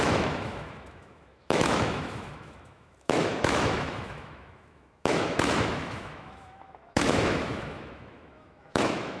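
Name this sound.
firework battery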